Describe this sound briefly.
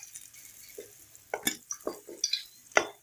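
Slotted metal spatula scraping and knocking against a kadai as fried pumpkin pieces are scooped out of hot oil and dropped into a steel bowl, in irregular clicks and knocks.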